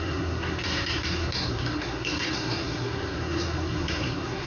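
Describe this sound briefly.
Handling noise: a run of light clicks and knocks as plastic tubing is fed down through a wooden stool and a plastic jug is set into it.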